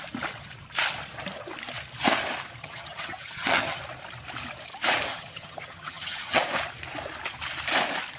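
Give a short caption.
Water being bailed out of a dammed, muddy ditch with a plastic bucket.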